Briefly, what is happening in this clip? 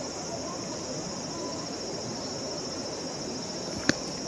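Steady high-pitched chirring of insects.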